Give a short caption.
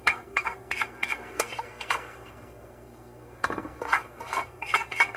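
A spoon scraping and knocking against a frying pan as fried onion and tomato are scraped out onto a plate.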